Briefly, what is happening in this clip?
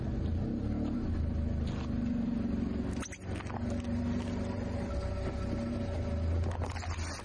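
Car engine running low and steady as the car creeps forward over objects.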